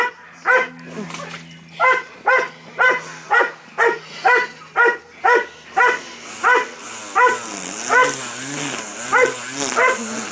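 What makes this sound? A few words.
dog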